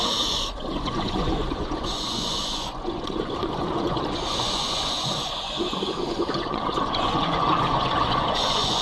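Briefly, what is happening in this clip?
Scuba diver breathing through a regulator underwater.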